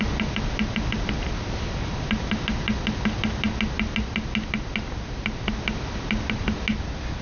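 Round-nose tip of a woodburning pen tapping on a dried gourd shell in pouncing shading strokes: quick light taps, about five a second, in runs broken by short pauses, with one sharper tap near the end.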